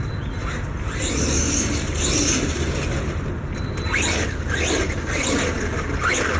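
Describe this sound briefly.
Blackout XTE Pro electric RC monster truck driving in bursts across grass.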